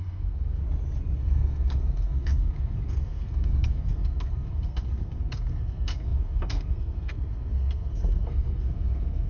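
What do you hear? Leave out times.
A 2019 Subaru Forester driving over a bumpy dirt road, heard from inside the cabin: a steady low rumble of tyres and running gear, with scattered sharp clicks and rattles.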